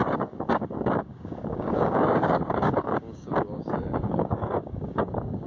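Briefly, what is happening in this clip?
Gusting wind buffeting the phone's microphone in short irregular blasts, over the wash of sea waves breaking on the rocks.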